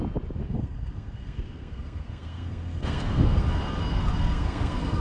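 Wind buffeting the microphone in gusts. About three seconds in, a louder rushing engine noise with a steady high whine swells in over it.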